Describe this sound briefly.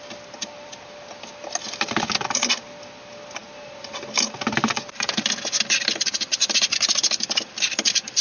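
Hand work setting marble tile: scattered clicks, taps and rattles as tiles are pressed and adjusted.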